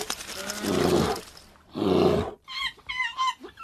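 A bear growling three times in deep, rough bursts. Near the end, a monkey gives a run of short, high chirping calls.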